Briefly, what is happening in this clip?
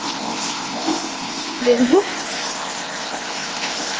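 Sugar-and-water syrup boiling hard in a kadhai on a high flame, a steady bubbling hiss as the sugar melts.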